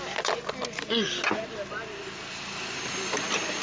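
A few sharp clicks and knocks from a plastic food container being handled, its snap-on lid pressed down, in the first second and a half, then a low steady car-cabin hum.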